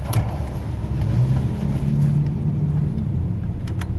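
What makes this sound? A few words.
snap ring pliers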